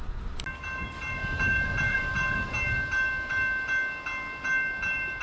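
Railroad grade-crossing warning bell ringing with a bright, high clang, struck about two and a half times a second: the crossing signals are active, warning of an approaching train. Before it, in the first half second, car road noise cuts off suddenly.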